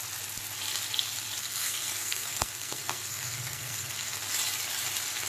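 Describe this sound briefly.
Corn and fenugreek kebabs shallow-frying in hot oil in a frying pan, a steady sizzle.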